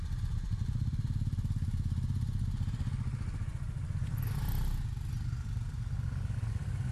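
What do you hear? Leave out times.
Motorcycle engine running with a steady low rumble while stopped.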